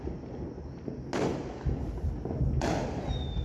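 Aerial fireworks bursting: three sharp bangs about a second and a half apart, each trailing off into an echoing rumble. A faint, thin high whistle sounds near the end.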